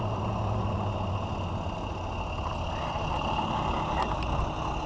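International 7300's DT466 inline-six turbodiesel running close by at low speed, a loud steady engine note. It cuts off shortly before the end.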